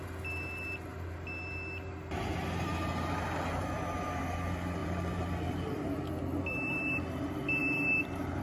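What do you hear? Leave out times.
Rice combine harvester's diesel engine running steadily.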